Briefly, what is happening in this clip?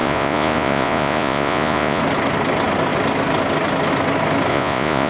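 JNR Class DE10 diesel-hydraulic locomotive's V12 diesel engine running steadily while the locomotive is uncoupled and run around its coach.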